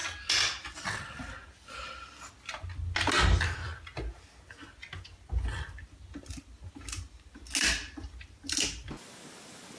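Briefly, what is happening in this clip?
Irregular knocks and scrapes of a long wooden stick, held crosswise in a French bulldog's mouth, bumping against a wall and door frame.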